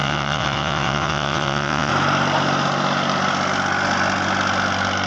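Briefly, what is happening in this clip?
1983 Massey Ferguson 240's three-cylinder Perkins diesel engine running steadily under load, pulling a 13-tine cultivator through the soil, its pitch wavering slightly up and down.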